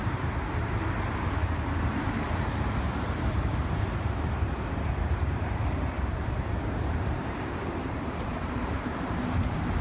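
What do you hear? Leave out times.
Steady city traffic noise: road vehicles passing on the street and the elevated expressway overhead.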